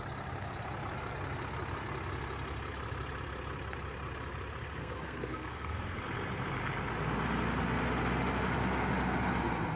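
A vehicle engine running with a steady low drone. It grows louder from about six and a half seconds in, as a deeper hum comes in.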